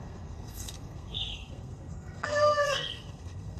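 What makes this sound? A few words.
chicken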